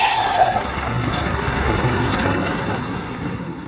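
A motor vehicle running, its rumble building to about two seconds in and then fading away.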